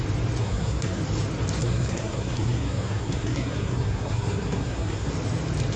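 Chicken yakitori skewers sizzling on a KOSEI KY-85KL professional gas grill, over a steady low rush from the grill, with scattered sharp crackles and pops.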